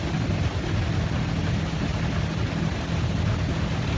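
Motorboat under way: a steady low engine rumble mixed with an even rush of wind and water.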